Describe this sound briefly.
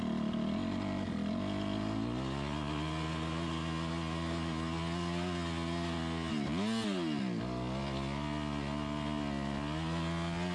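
Four-stroke dirt bike engine under way, heard from the rider's seat, its pitch climbing and dropping back many times as the throttle is opened and closed.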